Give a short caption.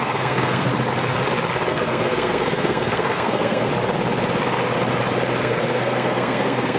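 Royal Navy Sea King search-and-rescue helicopter hovering low, its rotor and turbine engines making a loud, steady din with a constant hum under it.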